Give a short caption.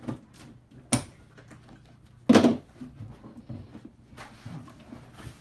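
Large cardboard box being opened by hand: the flaps are pulled back and rustle, with four sharp knocks or rips.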